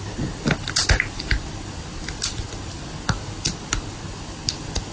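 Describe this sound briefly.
Lock pick and tension tool working the pin tumblers in the keyway of a 40 mm Yale padlock: faint, irregular clicks and ticks.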